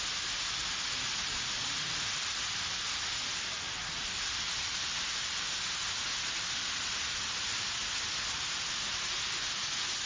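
Fire sprinkler head discharging water during a flow test: a steady hiss of spray hitting the plastic sheeting hung around it.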